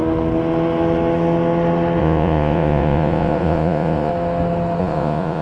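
Bow-mounted electric trolling motor running, a steady hum that rises slightly in pitch as it spins up, then holds even.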